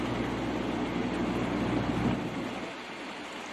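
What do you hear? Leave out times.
Heavy machinery engine running steadily under a constant rushing hiss.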